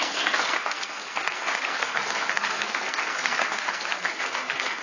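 A small audience applauding, many hands clapping together; it starts suddenly and stays steady.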